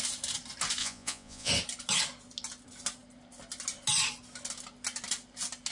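Metal spoon scraping and clinking against a ceramic bowl as a chopped tomato-and-onion stuffing is scooped out, in irregular clicks with a few sharper knocks about one and a half and three and a half seconds in. A faint steady hum runs underneath.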